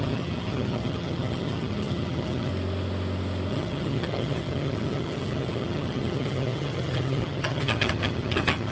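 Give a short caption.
Case backhoe loader's diesel engine running steadily under working load, its note rising and falling a little as the hydraulics work. Several clusters of sharp cracks and scrapes as the bucket tears through brush and branches and scrapes the bank.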